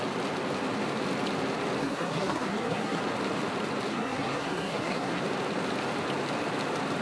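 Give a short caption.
Heavy rain falling on a car's roof and windshield, heard from inside the cabin, over the steady noise of tyres running on a soaked expressway.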